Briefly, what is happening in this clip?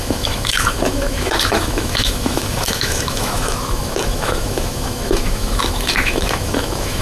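Eating sounds: chewing and mouth smacks with many sharp, irregular crunches as two people eat spicy instant noodles and fried chicken feet.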